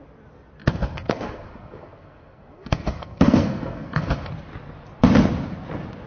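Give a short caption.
Professional aerial firework shells, up to 4-inch, being launched and bursting overhead one after another. Each one is a sharp bang, often in close pairs, trailing off in a rolling echo.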